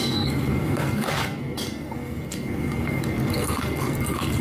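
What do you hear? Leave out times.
A person biting into and chewing a piece of fried pork close to the microphone: a run of short mouth clicks and smacks.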